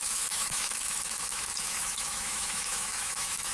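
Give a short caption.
Sliced onions and chillies frying in hot oil in a deep non-stick pan.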